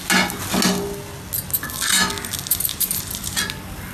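Steel spatula scraping and clinking against a flat frying pan and a plate as a cooked omelette is lifted off the pan and slid onto the plate: a string of sharp clinks and short scrapes, the loudest three in the first half and one more near the end.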